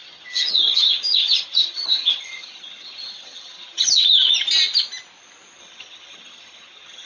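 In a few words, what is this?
parrot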